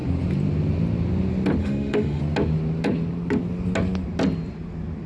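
Hammer blows: seven quick strikes about two a second, starting a little under two seconds in, each with a short ring, over a steady low hum.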